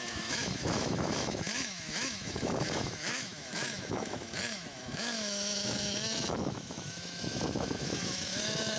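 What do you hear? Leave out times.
Nitro RC buggy's small two-stroke glow engine revving up and down in quick bursts as the car is driven.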